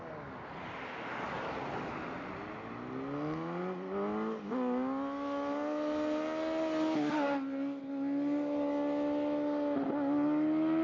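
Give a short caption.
Sport motorcycle engine revving hard during a wheelie run.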